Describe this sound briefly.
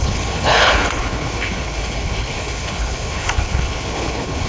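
Hooves of a Dutch Harness Horse mare thudding dully on sandy arena footing as she trots loose.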